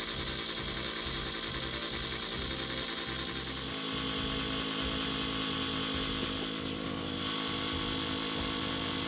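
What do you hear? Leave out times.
A small motor running steadily.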